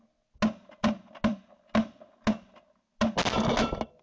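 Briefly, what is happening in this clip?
Volley of shotgun blasts from several hunters.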